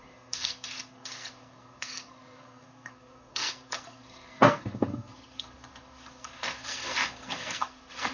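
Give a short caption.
Hands and tools working on a CRT monitor's chassis while cleaning its controls.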